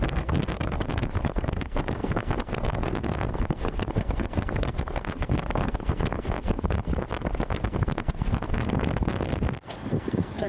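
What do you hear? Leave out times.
Wind buffeting the microphone over the engine and road noise of a 1934 Packard driving at speed.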